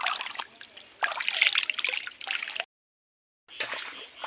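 Water splashing and sloshing as hands scoop and stir in a shallow spring pool, in two irregular bursts, broken by a sudden dead-silent gap of under a second, then splashing again.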